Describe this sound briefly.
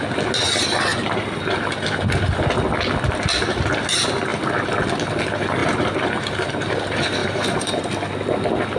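A metal mesh skimmer clinking and scraping against a stainless steel saucepan as spaghetti is stirred in boiling water: about a dozen irregular clinks over a steady hiss of the boiling water.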